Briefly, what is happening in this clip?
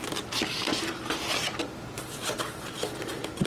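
Paper pages of a ring-bound handmade journal being handled and turned: faint paper rustling with scattered light taps and clicks.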